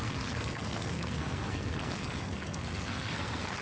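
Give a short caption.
Small waves washing and lapping onto a pebble beach.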